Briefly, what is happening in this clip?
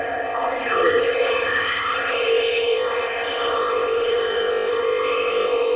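ACA Penetrator-50 rotating tornado siren sounding the attack signal.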